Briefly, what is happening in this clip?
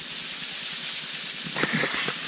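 Gas camp stove burner hissing steadily under a pot of coffee water.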